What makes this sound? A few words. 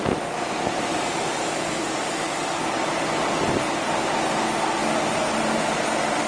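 grinding machine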